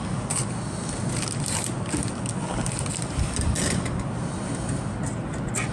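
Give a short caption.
Scattered light clicks and rustles of plastic model-kit sprues being handled and set down on a cutting mat.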